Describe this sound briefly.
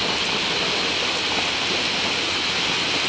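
Chunks of beef deep-frying in a large wok of hot oil with fried onions.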